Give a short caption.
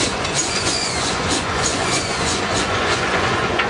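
Narrow-gauge steam train of a 0-6-0 tank locomotive and steel tipper wagons rolling slowly over the track.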